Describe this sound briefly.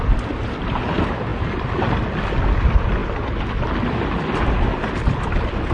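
Small waves lapping against a wooden rowing boat, with wind buffeting the microphone as a low rumble and a few faint light clicks.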